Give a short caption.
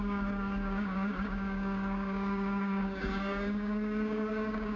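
A 50cc race bike's engine held at high revs under full throttle. Its pitch drops sharply and climbs again a few times, at gear changes.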